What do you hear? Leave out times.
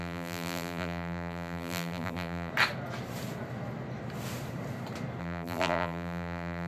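Butcher's knife knocking against bone and the cutting counter while boning out a backbone with ribs: a few separate sharp knocks, spread out, over a steady low hum.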